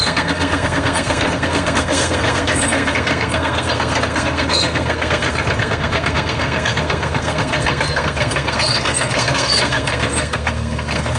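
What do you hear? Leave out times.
Caterpillar D6T crawler bulldozer's diesel engine running steadily under load as the dozer pushes soil and brush.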